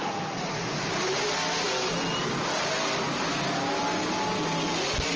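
Monster truck engines revving hard and loud, a continuous din that swells about a second in.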